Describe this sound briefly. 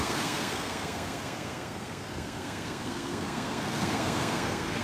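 Ocean surf.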